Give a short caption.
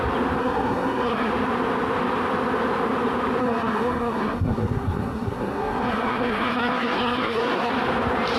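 Honeybees buzzing in a steady drone as large numbers of them fly around the hives of an apiary.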